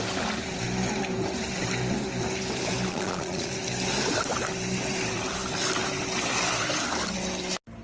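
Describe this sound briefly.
Two jet skis running out on the water, their engine notes rising and falling as the riders throttle, with wind gusting on the microphone.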